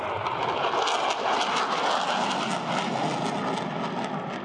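Jet fighters flying past: a loud, steady rushing engine noise that builds in the first second, with crackling over the top.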